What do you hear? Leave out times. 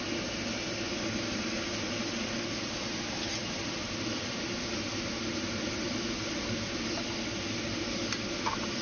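A fan motor running with a steady hum and whoosh, with a couple of faint clicks.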